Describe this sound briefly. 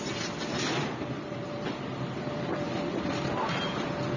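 Forging hammer blows on a red-hot hollow iron forging.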